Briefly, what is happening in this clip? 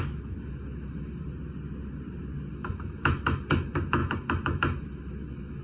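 Rapid knocking of a utensil against a mixing bowl while cake batter is scraped out into a baking pan.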